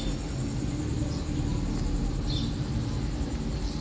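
Steady low outdoor rumble, with a few short, high chirps scattered through it.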